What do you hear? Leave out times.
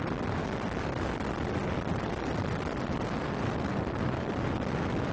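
Steady rush of wind and road noise from a moving vehicle, with wind buffeting the microphone.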